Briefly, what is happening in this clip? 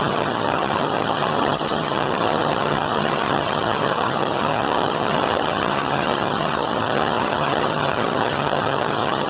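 Whitewater rushing over and around boulders in a rocky river cascade, a steady, unbroken rush of water.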